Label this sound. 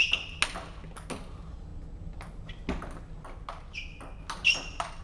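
table tennis ball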